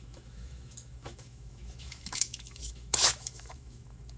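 Hands opening a cardboard trading-card box: a few short scraping, rustling handling sounds, the loudest about three seconds in, over a steady low electrical hum.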